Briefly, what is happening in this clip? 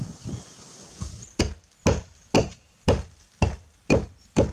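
Helko Werk Tasmanian axe chopping into a standing tree trunk.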